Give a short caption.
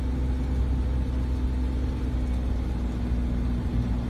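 Car driving on an asphalt road, heard from inside the cabin: a steady low rumble of engine and tyres with a constant hum.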